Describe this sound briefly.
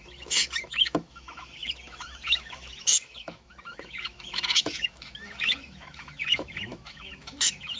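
Budgerigars chattering and chirping, with frequent sharp clicks of beaks pecking at seed in a plastic dish.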